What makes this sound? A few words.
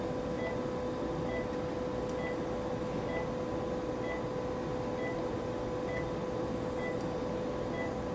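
patient monitor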